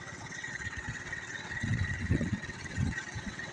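A vehicle engine runs while moving, with a steady high tone over it. Irregular wind buffeting on the microphone builds from about one and a half seconds in.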